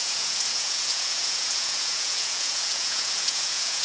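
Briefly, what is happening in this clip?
Heavy thunderstorm rain pouring down in a steady hiss.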